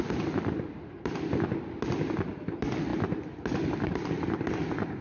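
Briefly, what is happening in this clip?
Fireworks exploding in a rapid, irregular string of loud bangs.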